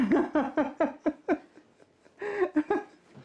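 A person laughing: two runs of short, quick 'ha' bursts with a pause of about a second between them.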